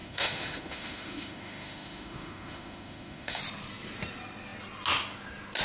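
A metal spoon clinking against a steel mixer jar while thick ground-rice batter is scraped out: about five sharp clicks spread apart, with quiet between them. The loudest click comes about five seconds in.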